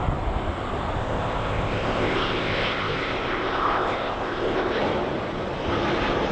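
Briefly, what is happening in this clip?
Boeing 787-9 Dreamliner on final approach, its two Rolls-Royce Trent 1000 turbofans running at approach power: a steady jet rumble and rush.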